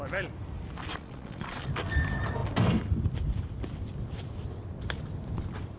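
Footsteps on gravel with scattered light crunches, and one loud heavy slam about two and a half seconds in, like a car door being shut.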